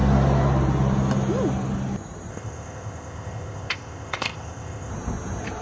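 A motor vehicle's engine running steadily with a low hum, cut off abruptly about one and a half seconds in. Then a quieter outdoor background follows, with a few sharp clicks.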